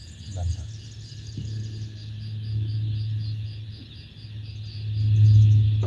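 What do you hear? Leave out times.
Crickets chirping steadily in a fast, even pulse.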